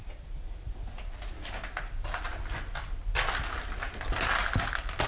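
Footsteps crunching and scraping over debris, sparse at first and denser and louder in the second half.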